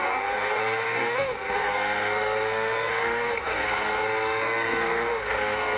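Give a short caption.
Yamaha R6 inline-four sport-bike engine at racing speed, heard onboard.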